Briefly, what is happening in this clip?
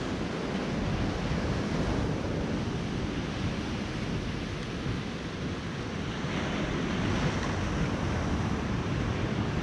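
Ocean waves breaking and washing against jetty rocks in a continuous surf wash, with wind noise on the microphone.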